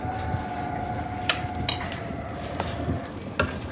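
Banana flambé sauce sizzling in a stainless steel pan while a spoon stirs it, the spoon clicking sharply against the pan three times.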